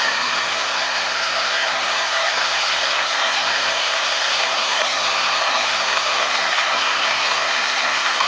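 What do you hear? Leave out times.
John Deere 6250R tractor's six-cylinder diesel running under load as it pulls a Kverneland 7-furrow plough through the soil, with a steady whine and scattered clicks and rattles from the plough and linkage.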